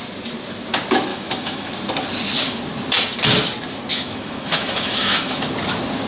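Kitchen doors being handled, a built-in microwave and a tall pantry cupboard: scattered clicks and knocks, the loudest about three seconds in, over a steady low hum.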